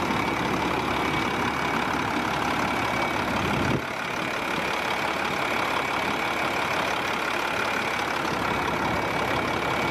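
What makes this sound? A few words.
diesel engine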